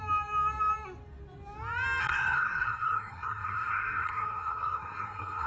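Domestic cat yowling in long drawn-out calls, three in a row: one ends about a second in, the next rises and falls in pitch, and the last is held almost to the end.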